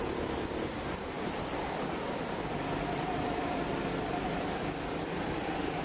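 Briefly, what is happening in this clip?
Go-kart engine heard from on board at racing speed, its revs rising along the straights and dropping back into the corners, over a steady rush of noise.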